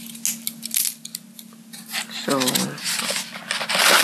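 A few sharp clicks and taps in the first second and a half as a small cardboard shipping box is handled, then rustling of the cardboard as it is picked up near the end.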